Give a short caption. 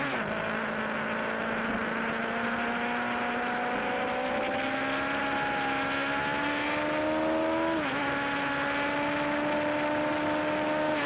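Yamaha YZF-R1's inline-four engine heard onboard at track speed over wind rush. The engine note sinks low.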